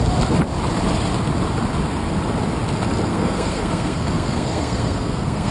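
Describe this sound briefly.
Steady wind rumble on a handlebar-mounted GoPro camera's microphone while riding a bicycle, mixed with the noise of car traffic passing on the roadway alongside.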